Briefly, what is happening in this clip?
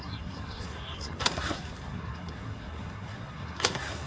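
Outdoor background: a steady low rumble like distant traffic.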